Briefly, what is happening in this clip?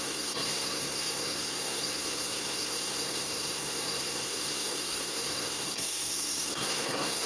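1982 Phillips gun drilling machine running.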